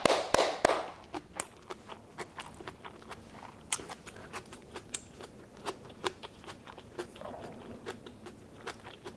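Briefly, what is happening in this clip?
A person chewing a mouthful of rice and kimchi close to a clip-on microphone.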